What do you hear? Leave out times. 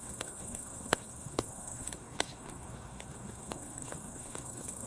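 Wood campfire crackling.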